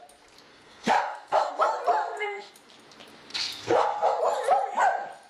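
A dog barking: a quick run of sharp barks about a second in, then another run of barks about three and a half seconds in.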